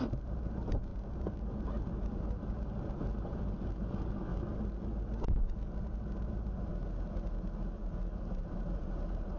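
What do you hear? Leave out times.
Dashcam recording of a car collision.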